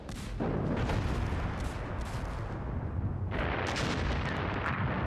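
Artillery fire and explosions: repeated blasts over a continuous low rumble of battle. About three and a half seconds in, the noise grows harsher and fuller.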